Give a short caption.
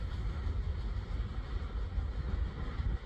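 Tail end of a CSX freight train rolling away on the track.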